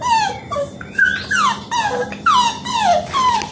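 Beagle puppy whining: a rapid string of short, high-pitched cries, most falling in pitch. One sharp click near the end.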